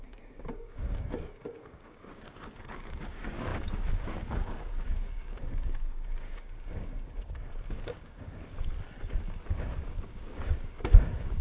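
Mountain bike riding down a rough trail, heard from an action camera on the rider: tyres rumbling over dirt and rocks with rattles and knocks, the loudest a hard knock about eleven seconds in.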